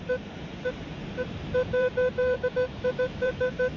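Metal detector beeping as its coil sweeps over a buried target on the beach: one steady mid-pitched tone chopped into many short beeps with a few longer ones, coming about three or four times a second later on, over a steady background rush.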